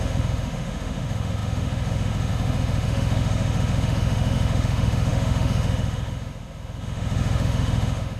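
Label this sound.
vehicle engine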